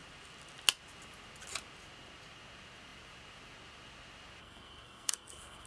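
Two sharp small clicks, one about a second in and one near the end, with a soft brief rustle between, from metal tweezers and a paper sticker being placed and pressed onto a planner page, over a faint steady hiss.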